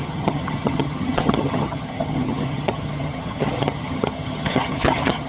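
Steady outdoor background rumble broken by scattered sharp pops and clicks, the loudest about one and a half seconds in and twice around five seconds in.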